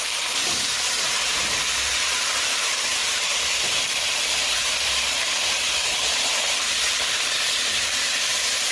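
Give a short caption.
Seasoned pork browning in a hot pot, frying with a steady sizzling hiss.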